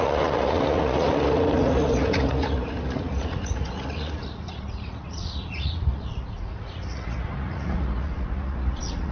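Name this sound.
model locomotive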